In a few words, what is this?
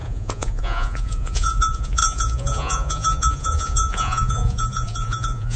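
goat bell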